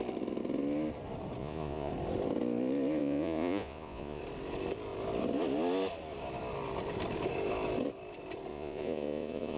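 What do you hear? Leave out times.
Dirt bike engine being ridden hard.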